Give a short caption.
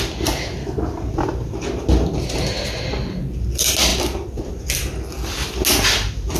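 Rustling, small clicks and rubber squeaks of latex balloons and sticky tape being handled.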